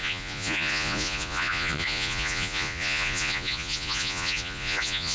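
Shallow muddy water and wet mud being disturbed: faint sloshing with many scattered small splashes and clicks.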